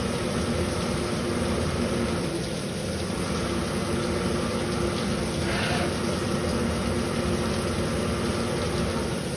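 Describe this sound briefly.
DIY CNC milling machine cutting a part on its fourth-axis rotary table under flood coolant spray, the spindle and cutter giving steady tones over the rush of coolant.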